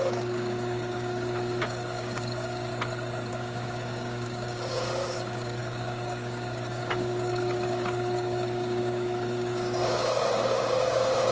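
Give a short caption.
A few sharp clicks and taps of metal parts being set into a micro lathe's quick change tool post.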